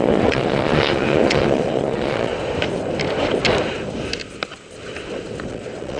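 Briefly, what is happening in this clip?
Skis running through deep powder snow.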